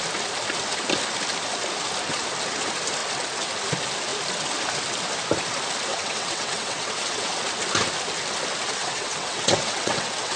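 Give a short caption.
Firewood being split with an axe at a distance: several sharp cracks of the blade striking and splitting logs.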